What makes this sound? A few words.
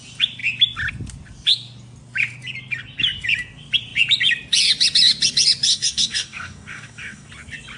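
bulbul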